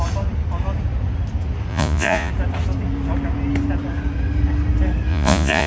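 Boxing gloves striking red focus mitts in quick one-two combinations: two sharp slaps about a quarter second apart, about one and a half seconds in, and another pair near the end.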